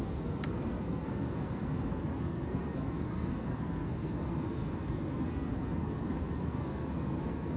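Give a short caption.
Steady cabin noise of an Airbus A321 in flight: an even rush of airflow and engine noise, heaviest in the low range, with a faint steady tone riding on top.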